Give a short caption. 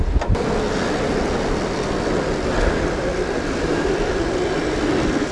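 Fat bike being ridden fast.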